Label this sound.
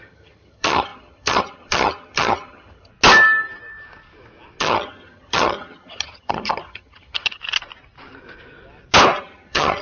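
pistol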